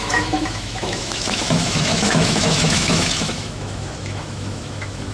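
Hot oil sizzling in a Henny Penny F5 electric open fryer vat as crumbed mushrooms fry, louder for about two seconds in the middle. In the first second, light clinks as a wire fry basket tips fries into a steel bowl.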